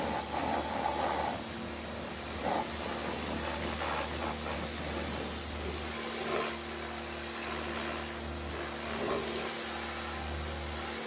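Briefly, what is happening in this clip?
Pressure washer running, its water jet hissing steadily against a motorcycle over a steady low hum from the machine.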